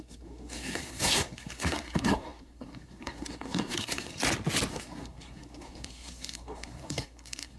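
Brown paper mailer being ripped open by hand: irregular bursts of paper tearing and crinkling, loudest about a second in and again around four and a half seconds.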